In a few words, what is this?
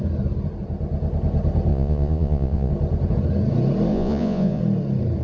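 motorcycle exhaust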